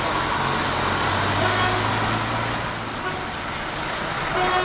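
A vintage Ikarus bus driving off at low speed, its engine a steady low drone that fades after about three seconds as the bus moves away. Near the end a horn sounds briefly in one steady note.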